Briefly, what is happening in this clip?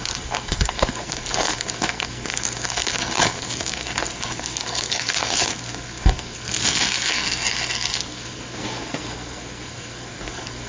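Plastic shrink-wrap crinkling and tearing as it is pulled off a factory-sealed box of trading cards, with sharp crackles and taps of the cardboard box being handled.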